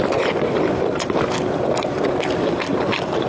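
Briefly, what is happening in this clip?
Close-miked biting and chewing of a hamburger topped with pineapple: a dense run of wet mouth clicks and smacks, with a steady hum underneath.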